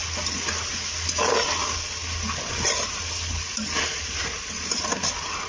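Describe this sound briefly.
Sliced sausages and onion sizzling as they fry in an enamel pot, stirred with a metal spoon that clinks and scrapes against the pot several times.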